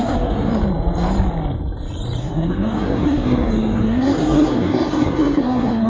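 Electric motor and gear drivetrain of a 1/10-scale RC rock crawler whining steadily, its pitch rising and falling as the throttle changes.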